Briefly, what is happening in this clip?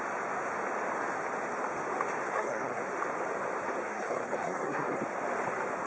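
Steady rushing of fast-flowing floodwater running along a flooded street.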